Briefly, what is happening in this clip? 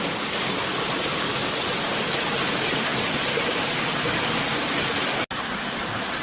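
Small waterfall in a mountain stream pouring over mossy rocks into a pool: a steady rush of falling and splashing water.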